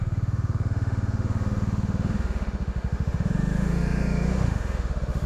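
Yamaha NMAX 155 scooter's single-cylinder engine running as it is ridden, its note rising briefly about three and a half seconds in.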